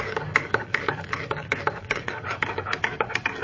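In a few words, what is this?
spoon in mug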